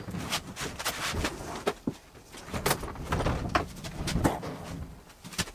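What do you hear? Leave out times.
Knocks, scrapes and clatter of workshop units being shifted about.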